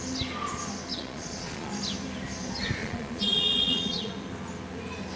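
Caged budgerigars chirping: a run of short, quick falling chirps about every half second, with one louder, harsh call about three seconds in.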